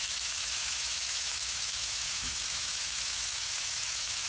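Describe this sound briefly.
Beef ribs and onions sizzling steadily in a pan over a charcoal grill.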